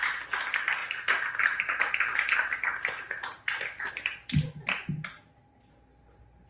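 Small audience applauding, the claps thinning out and stopping about five seconds in.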